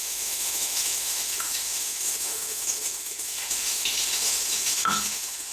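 Bread-crumb-coated potato balls deep-frying in hot oil in a kadai: a steady sizzle with fine crackling.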